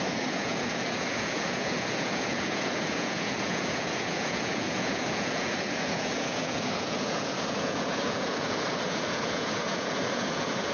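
A stream swollen by heavy rain, running fast and foaming over rock ledges: a steady rushing of water.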